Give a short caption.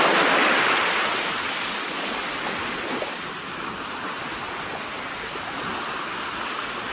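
Ocean surf.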